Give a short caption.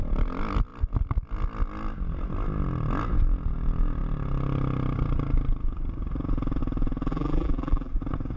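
Onboard sound of a 2013 Kawasaki KX450F's single-cylinder four-stroke engine being ridden hard, its note rising and falling again and again as the throttle is opened and shut.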